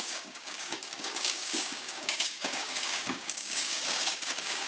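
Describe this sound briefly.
Wrapping paper being ripped and crumpled by hand off presents, in a run of repeated tearing surges with a few sharp crackles.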